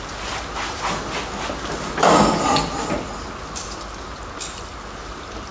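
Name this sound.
engine starter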